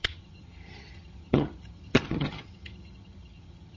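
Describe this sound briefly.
Hand wire stripper snapping on insulated wire and tools clacking on a metal workbench: sharp clicks in small clusters, about seven in all, over a steady low hum.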